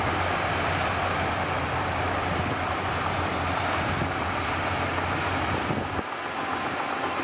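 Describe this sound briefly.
Shantui DH17C2 crawler bulldozer's diesel engine working under load as it pushes dirt.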